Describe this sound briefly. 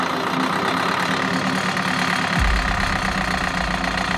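Four-cylinder two-stroke Detroit Diesel engine turning over on its starter while starting fluid is sprayed into the intake.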